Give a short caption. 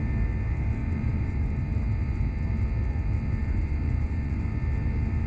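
Boeing 737-800's CFM56 jet engines at climb power just after take-off, heard from inside the cabin over the wing: a steady loud rumble with a constant high whine.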